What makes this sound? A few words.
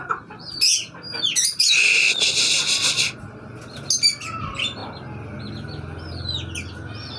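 parrot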